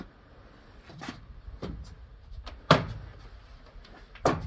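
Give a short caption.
Metal terrace louvre slats being tilted shut by hand, knocking and clacking as they swing closed. It is a series of irregular knocks.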